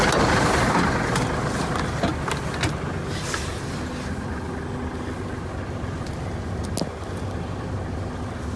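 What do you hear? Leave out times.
Mitsubishi Fuso Super Great heavy truck's diesel engine idling steadily.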